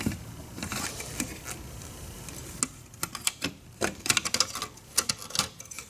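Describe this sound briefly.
Apimaye two-piece plastic beehive frame being pried apart with a metal hive tool.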